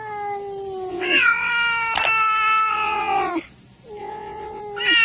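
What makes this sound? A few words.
cat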